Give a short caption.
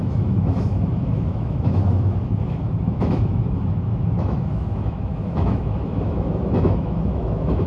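Train running at speed, heard from inside the carriage: a steady low rumble with a hum underneath, and frequent sharp clicks and knocks from the wheels on the rails.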